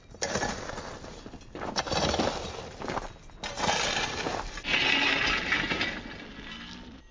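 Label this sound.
shovel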